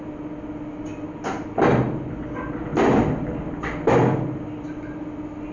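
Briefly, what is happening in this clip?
Platen press running with a steady hum.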